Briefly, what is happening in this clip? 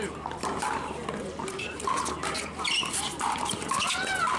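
Pickleball paddles striking the hollow plastic ball in rallies on this and neighbouring courts, a string of sharp pocks, over a murmur of voices.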